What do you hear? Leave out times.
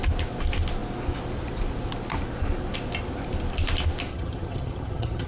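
Typing on a computer keyboard: short irregular bursts of keystrokes with pauses between them.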